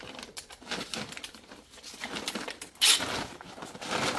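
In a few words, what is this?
rustling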